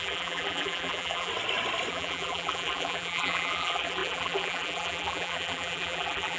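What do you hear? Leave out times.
Shallow stream running over rock ledges: a steady rush and babble of water through small riffles and a low cascade.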